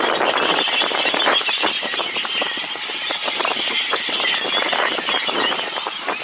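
Elephants moving in dry scrub: scattered crackling and rustling of dry brush and twigs, over a steady high insect whine.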